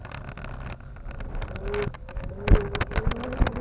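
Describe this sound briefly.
Wind buffeting the microphone of a camera moving along a path.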